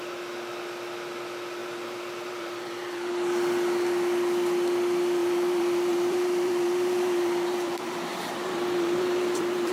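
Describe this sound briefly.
1970s Whirlpool 6,000 BTU window air conditioner running: its Seeger rotary compressor gives a loud, steady hum over the rush of the fan's airflow through the condenser.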